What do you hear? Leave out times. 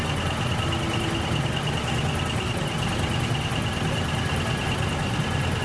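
Diesel engines of parked dekotora trucks idling, a steady low rumble, with a steady high-pitched tone over it.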